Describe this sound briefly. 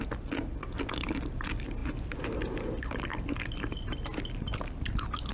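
Close-miked chewing of raw yellow stingray liver, with many short mouth clicks scattered throughout.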